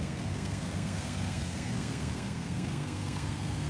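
An ATV engine running hard at steady revs as its tyres churn through deep mud and water; the engine note steps up about three seconds in.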